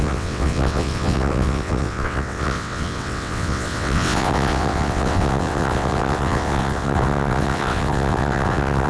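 Moving car on the road: wind buffeting the microphone over steady road and engine noise.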